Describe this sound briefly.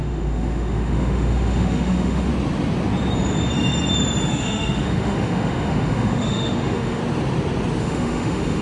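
City bus engine rumbling with traffic noise as a bus pulls into the stop.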